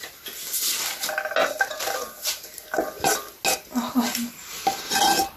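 Cookware knocking and scraping as a frying pan is tipped over a saucepan and emptied, fried mushrooms, ham and peas dropping in, with several sharp clinks of metal.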